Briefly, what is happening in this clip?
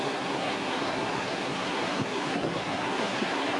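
Gullfoss waterfall: a steady rush of heavy water pouring and crashing over the falls.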